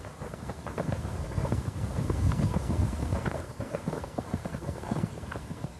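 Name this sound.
horse hooves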